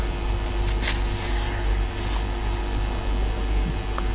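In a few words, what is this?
mains hum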